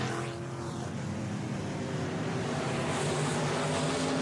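IMCA Northern SportMod race cars' V8 engines running as the cars circle a dirt oval, one car passing close near the start.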